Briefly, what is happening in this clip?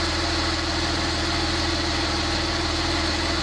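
Porsche 911 Turbo (991) 3.8-litre twin-turbo flat-six idling steadily, heard from inside the cabin, warming up on fresh oil after an oil change.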